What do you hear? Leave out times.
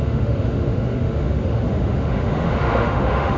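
Cabin running noise of an E531-series electric train at speed: a steady low rumble of wheels on rail with a faint steady hum.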